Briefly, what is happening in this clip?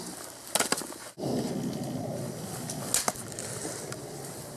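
Cold Steel Trail Hawk tomahawk chopping into a small upright length of dead wood to split it, about twenty sharp chops at an uneven pace.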